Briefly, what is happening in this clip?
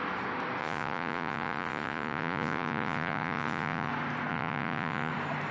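Steady distant road-traffic noise outdoors.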